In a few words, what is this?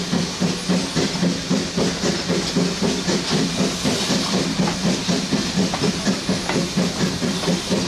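steam locomotive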